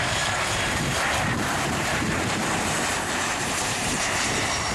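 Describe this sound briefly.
Boeing 737 airliner's twin jet engines on landing.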